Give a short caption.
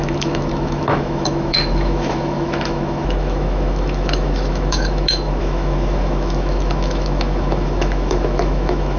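Hands-on batter and banana prep in glass bowls: a small wire whisk stirring batter, a fork mashing peeled bananas with soft squishing, and a silicone spatula in batter.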